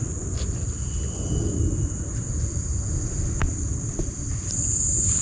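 Insects calling in one steady high-pitched drone that grows louder about four seconds in, over a low rumble, with a single sharp click about three seconds in.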